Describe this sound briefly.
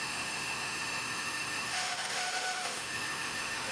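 Laguna 1412 bandsaw switching on with a short rising whine, running steadily while an aluminum miter-track insert is fed through the blade to cut a slot.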